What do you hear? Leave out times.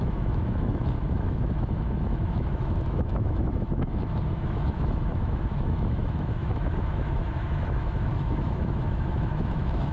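Wind buffeting the microphone of a GoPro on a road bike ridden at race speed: a steady low rumble with no breaks.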